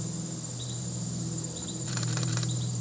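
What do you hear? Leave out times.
Outdoor summer ambience: a steady high-pitched insect drone under the low, wavering wing hum of a ruby-throated hummingbird hovering at a nectar feeder.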